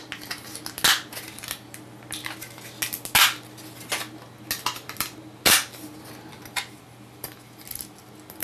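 3D-printed Z-ULTRAT plastic support structure snapping and cracking as it is broken away from a printed wand piece: irregular sharp cracks, the two loudest about three seconds in and about five and a half seconds in.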